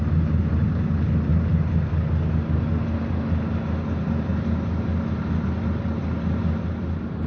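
Bus diesel engine idling steadily, a low even hum heard from inside the bus cabin.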